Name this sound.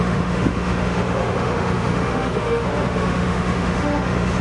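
boat engine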